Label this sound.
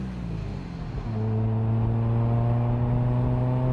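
car engine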